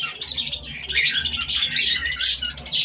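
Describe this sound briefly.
Dense, unbroken high-pitched chirping and squawking of many small caged birds calling at once, over a faint steady low hum.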